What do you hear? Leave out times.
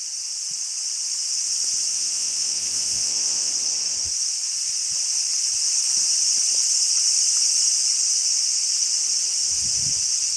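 Insects shrilling in the surrounding woods, a loud, steady, high-pitched chorus that swells a little and never breaks.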